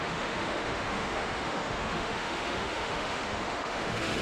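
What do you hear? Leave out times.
Fountain jets and a cascade of spring water splashing into a hot-spring pool, heard close up at water level as a steady rush.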